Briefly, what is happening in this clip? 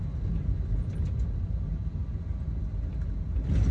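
Truck engine and road noise while driving: a steady low rumble.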